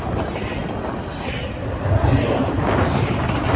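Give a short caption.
CSX double-stack intermodal freight train's container well cars rolling past at close range: a steady rumble of the cars with repeated clicks of the wheels over the rail joints.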